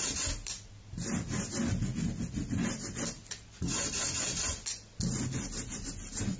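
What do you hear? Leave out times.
Hand brayer rolled back and forth over an inked linoleum block, making a rasping hiss on each pass.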